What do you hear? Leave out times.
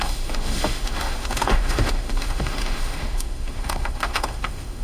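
Wiring-harness plugs being worked off the back of a 2007 Ford Taurus factory radio, with scattered clicks and rattles from the connector latches and the radio's metal case over a steady low hum.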